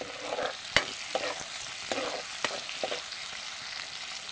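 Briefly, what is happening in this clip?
Sliced onions and green chillies sizzling in hot oil in a black metal kadai, with a metal ladle scraping and clinking against the pan as they are stirred. The sizzle slowly grows fainter.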